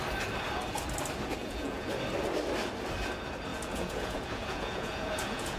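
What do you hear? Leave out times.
Burmese passenger train running along the track, heard from inside the carriage: a loud, steady rumbling rattle with frequent irregular sharp clicks and knocks.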